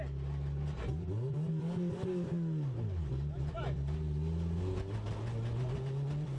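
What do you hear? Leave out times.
Chevrolet Chevette drift car's turbocharged VW AP four-cylinder engine heard from inside the cabin, running steadily under way. The revs rise and fall a few times.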